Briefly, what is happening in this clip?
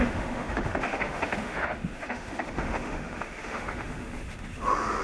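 Mountain bike descending a dry dirt forest trail at speed: continuous rattling, tyre noise on dirt and repeated knocks as it runs over roots and bumps.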